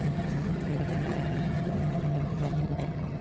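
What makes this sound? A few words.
tram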